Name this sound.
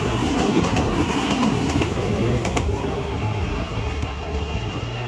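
diesel train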